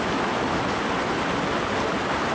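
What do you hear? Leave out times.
Creek water rushing steadily over rocks in shallow riffles and a small cascade.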